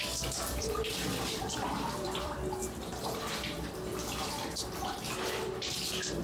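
Water splashing and sloshing in bursts as wet clothes are scrubbed and wrung out by hand over a sink, with short irregular splashes between quieter stretches.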